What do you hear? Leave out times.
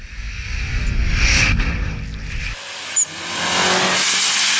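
Subaru Forester STi's turbocharged flat-four engine revving hard under acceleration as the car drives through deep snow, over the rush of tyres and spraying snow. The sound comes in several sections that cut off abruptly.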